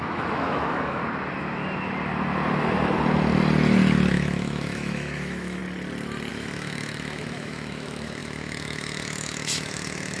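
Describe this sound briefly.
A road vehicle passing by.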